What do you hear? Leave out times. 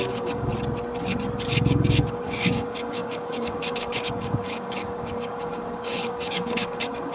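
Black permanent marker drawing on canvas: many short, quick scratchy strokes as the outlines are inked in, over a faint steady hum.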